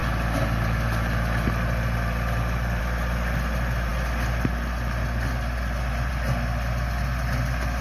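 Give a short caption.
Kubota tractor's diesel engine running steadily under load as it pulls a cassava stem-cutting planter through tilled soil.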